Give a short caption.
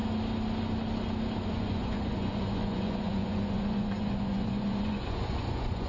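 Race car engine heard from inside the cabin, running hard at high, nearly steady revs over road and wind roar.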